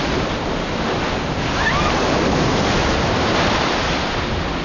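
Ocean surf washing up onto a sandy beach in a steady rush, with wind buffeting the microphone.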